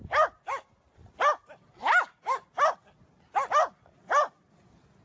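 Corgi barking in short yappy barks, about nine in quick irregular succession, each rising and falling in pitch.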